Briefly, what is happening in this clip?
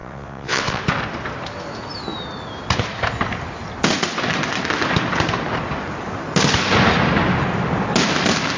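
Pirotecnia Martí aerial firework display.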